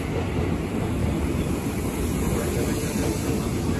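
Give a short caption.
Ex-JR 205 series KRL Commuter Line electric train moving past the platform, with a steady rumble of wheels on rail and the carriages' running noise.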